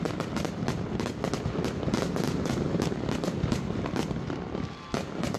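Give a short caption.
Consumer fireworks barrage: a dense, rapid run of launch thumps and bursting cracks.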